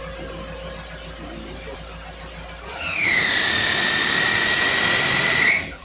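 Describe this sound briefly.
Engine on a test stand running at idle through a Rochester Quadrajet four-barrel carburetor.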